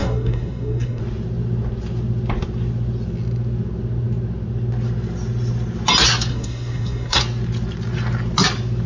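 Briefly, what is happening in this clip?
Plates and stainless-steel cookware clattering and clinking.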